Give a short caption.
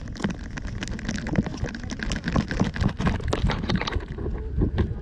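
Handling noise from a 360° camera strapped to a Yorkshire terrier's harness: rustling and many small knocks as the dog noses about in the grass, with wind rumbling on the microphone.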